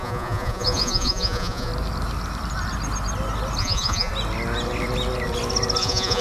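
Bird calls: quick high chirps in short runs of four or five notes, three times, the last run longer, about five and a half seconds in. Underneath is a steady hum that fades out about one and a half seconds in and comes back rising in pitch about four and a half seconds in.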